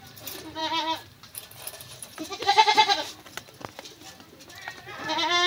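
Young goat bleating three times, the middle bleat the loudest with a wavering pitch.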